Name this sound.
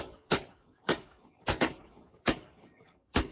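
shotgun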